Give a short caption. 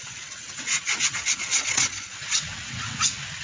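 Plastic straw rubbing and pulling against split bamboo slats as they are lashed together for a bamboo fish trap, with light clicks and taps of the bamboo strips: one single click.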